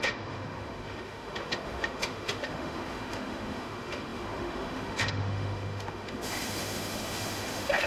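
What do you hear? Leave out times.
Hot oil sizzling in an aluminium pressure cooker on a gas stove.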